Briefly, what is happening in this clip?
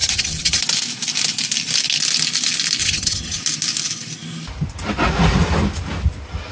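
Aerosol spray paint can hissing in repeated bursts of varying length, with small clicks and rattles among them.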